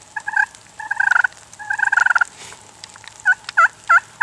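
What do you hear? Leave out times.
Turkey yelping: a few scattered calls.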